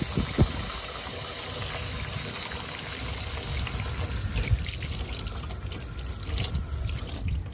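Water running from a push-button drinking-water tap and splashing into a plastic trough basin, a steady stream that stops near the end as the tap is released, leaving a drip.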